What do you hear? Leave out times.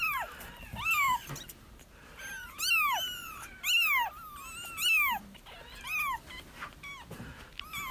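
Several young kittens crying.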